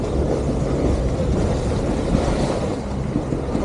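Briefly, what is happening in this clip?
Wind rushing over a helmet-mounted camera's microphone and a snowboard sliding and scraping over packed snow on a downhill run.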